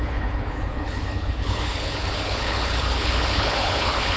Kirkwall, Orkney Islands, UK - Stairs To Cargo Deck, Lerwick to Aberdeen Ferry, Kirkwall Stopover
Sailing from the Shetland Islands to Aberdeen, the ferry stops at Kirkwall on the Orkneys in the middle of the night. Standing at the top of the stairs down to the cargo deck.
Soundman OKMII/ Olympus LS11
Orkney, Scotland, United Kingdom, 24 August 2012, 00:30